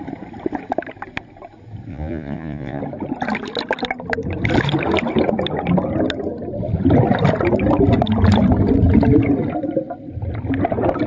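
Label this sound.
underwater bubbles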